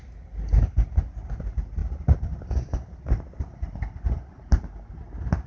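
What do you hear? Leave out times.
Irregular clicks and knocks from a handheld phone being moved, over a low rumble.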